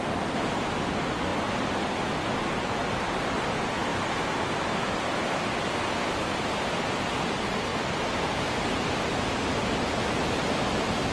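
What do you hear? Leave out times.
Steady rushing noise of strong wind mixed with the wash of surf, with the wind buffeting the microphone and giving a rough, fluttering low rumble.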